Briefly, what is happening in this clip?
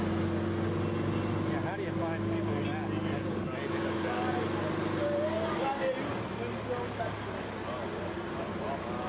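Vehicle engine running at a steady low drone with road noise, and voices murmuring in the background.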